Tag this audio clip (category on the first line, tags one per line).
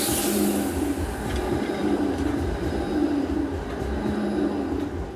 Sound effects > Vehicles
tram
tampere
sunny